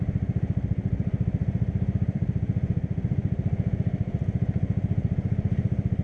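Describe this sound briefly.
Motorcycle engine running at a steady pitch while riding, with a dense low rumble.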